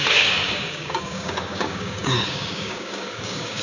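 Wire mesh scraping and rustling against the car's plastic cowl panel as it is folded and pressed into the air intake by hand. The sound is loudest at the start and then settles into lighter scratching with a few small clicks.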